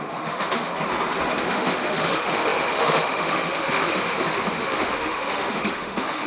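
Bowman 234 live-steam O gauge toy locomotive and tender running round tinplate track, a steady mechanical rattle of its wheels and motion on the metal rails.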